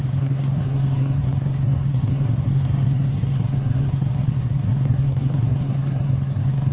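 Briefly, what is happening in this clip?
Diesel engine of a Caterpillar high-reach demolition excavator running at a steady speed, a constant low hum.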